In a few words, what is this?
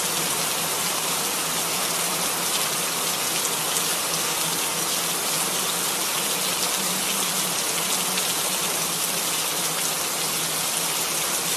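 rain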